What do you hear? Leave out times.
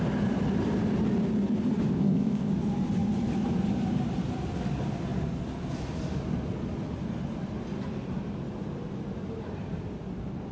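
Two Vienna U-Bahn trains passing each other on line U4, one pulling away from the station and an older U-series train arriving.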